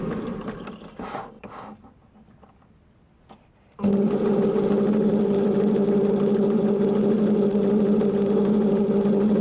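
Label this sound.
lathe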